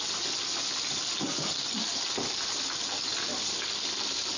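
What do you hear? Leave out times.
Food sizzling in a skillet on a gas stove, a steady hiss with a few faint ticks.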